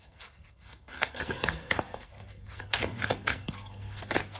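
A deck of tarot cards being shuffled by hand: a run of light, irregular card clicks and flutters, sparse for the first second and then close together.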